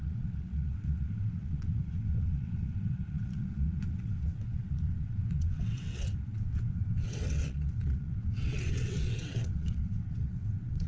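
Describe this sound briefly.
Rotary cutter rolling through folded cotton fabric along an acrylic ruler on a cutting mat.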